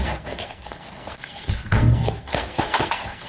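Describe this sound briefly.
Hands handling stiff paper and cardboard: scattered light rustles, taps and clicks.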